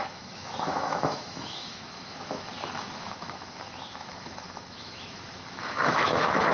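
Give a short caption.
Loose rock and gravel crunching in short bursts.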